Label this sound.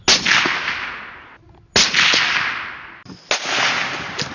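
rifle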